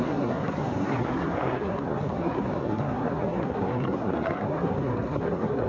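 Steady wind rushing over the microphone on a moving motorcycle, mixed with the motorcycle's running engine and road noise.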